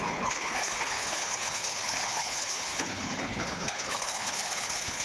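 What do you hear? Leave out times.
Fully automatic chain link fence weaving machine running.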